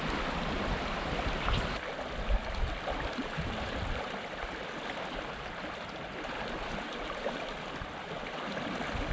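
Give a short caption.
Rushing water of a small mountain creek running over riffles and rocks, with wind gusting on the microphone.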